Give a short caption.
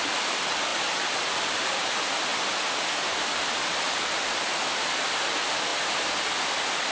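Crabtree Falls, a tall waterfall, pouring down a steep rock face: a steady, unchanging hissing rush of falling water with little low rumble.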